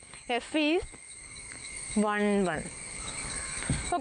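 Insects, crickets or similar, trilling steadily at a high pitch in the surrounding vegetation, with two brief words from a woman's voice.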